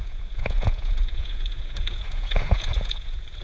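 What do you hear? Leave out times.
Mountain bike descending a dirt trail, heard from a camera mounted on the bike: a steady rush of wind on the microphone and tyre noise.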